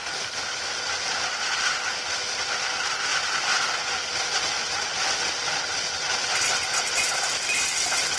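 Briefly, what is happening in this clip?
Steady rush of wind over a motorcycle-mounted camera at road speed, with the motorcycle's engine running underneath at a steady cruise.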